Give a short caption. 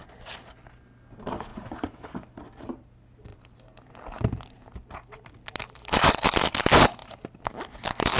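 Baseball trading cards handled by hand, with the cards sliding and flicking against each other in light rustles and clicks.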